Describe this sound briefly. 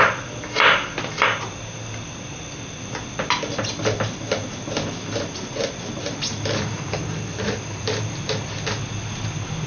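Kitchen knife cutting through carrot onto a wooden cutting board.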